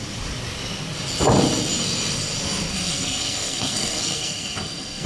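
A single heavy knock about one and a half seconds in, then a few light knocks near the end, as timber bearers and a steel turret basket are handled. A steady mechanical hum runs underneath.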